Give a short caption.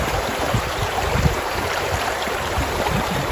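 A shallow mountain stream running over rocks: a steady rush of water. It comes in after a brief, louder opening stretch with several steady high tones.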